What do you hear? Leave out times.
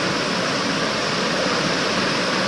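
Steady, even hiss of background noise with nothing else standing out.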